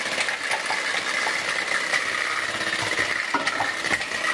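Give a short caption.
Electric hand mixer running steadily with a high whine, its beaters whirling through liquid cake batter in a glass bowl, with light clinks of the beaters against the glass.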